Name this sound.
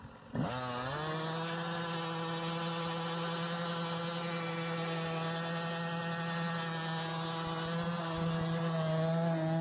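dirt bike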